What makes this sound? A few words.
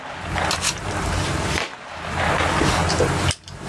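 rifle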